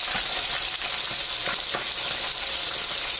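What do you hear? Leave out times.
Chicken pieces frying in hot oil in a wok: a steady sizzle full of small crackles and pops of spattering oil.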